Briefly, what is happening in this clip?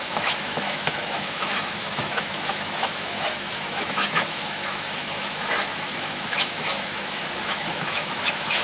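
Thick, wet batter being stirred in a plastic bowl: irregular wet scraping and clicking of the utensil against the bowl, over a steady hiss.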